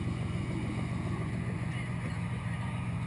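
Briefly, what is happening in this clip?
Motor boat's engine running steadily under way, a low drone under rushing water and wind.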